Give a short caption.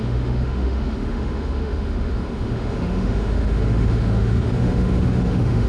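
Car driving steadily along an open highway.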